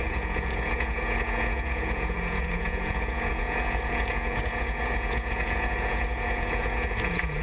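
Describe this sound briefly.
Side-by-side UTV engine running under way, heard from the cab over a constant low rumble of road noise.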